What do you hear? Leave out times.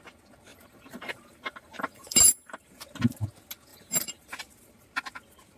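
Hand tools working on a small air-cooled walk-behind engine: scattered light metallic clicks and taps.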